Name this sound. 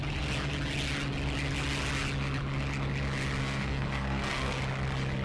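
aircraft engine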